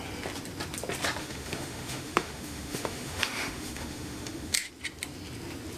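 Scattered small metallic clicks and clinks from handling a new rear axle's CV joint, with one sharper click about four and a half seconds in, over a steady low hum.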